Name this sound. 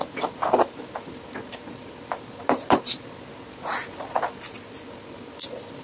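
LEGO bricks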